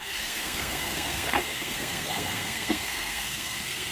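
Steady hiss of a high-pressure water jet from a spray wand, spraying through chain-link fencing.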